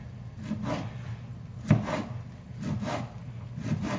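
Kitchen knife chopping fresh cilantro on a plastic cutting board: slow, uneven knocks of the blade on the board about once a second, the loudest about two seconds in.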